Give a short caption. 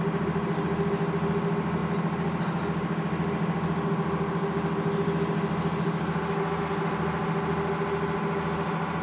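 Boat engine running steadily, a low even throb with a steady hum over it.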